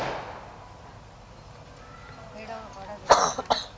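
A short breathy burst at the very start, then two loud, sharp coughs a little after three seconds in, with faint talk among the people standing around.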